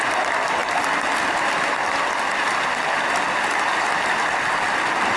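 Large stadium crowd applauding steadily in a standing ovation, with sharper individual claps standing out close by.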